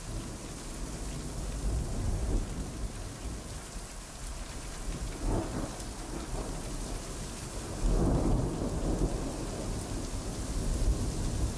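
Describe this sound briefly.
Steady rain with thunder rumbling low several times.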